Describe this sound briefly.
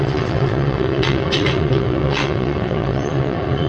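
A steady low mechanical rumble with a constant hum, from kitchen equipment.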